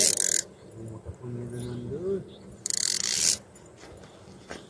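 Fishing reel whirring in two short spells, the first ending about half a second in and the second about three seconds in. A short low hum with a rising end comes between them.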